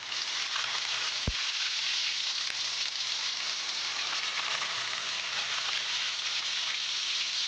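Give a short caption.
Slabs of firm tofu sizzling loudly in hot oil in a wok, a steady frying hiss.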